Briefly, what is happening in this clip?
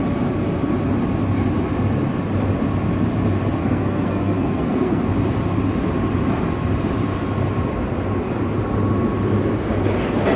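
A London Underground Northern Line tube train running through a tunnel, heard from inside the carriage. The wheels on the rails make a steady rumble, with scattered sharp clicks and knocks.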